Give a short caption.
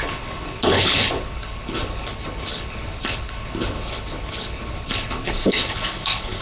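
A long wooden rolling pin knocking and rubbing against a wooden board and table as a thin sheet of hand-rolled dough is unrolled off it.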